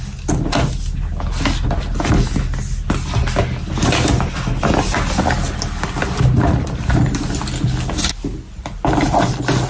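Handling noise of packing a leather tote bag: a laptop slid in and items set down inside, giving a string of short knocks and clicks with rustling between them.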